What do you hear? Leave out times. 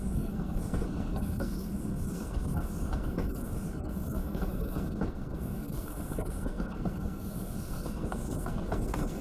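Railway carriage wheels running on a curve, heard from an open carriage window: a steady rumble with irregular clicks over the rail joints and a high squeal that comes and goes as the wheel flanges rub against the curving rail.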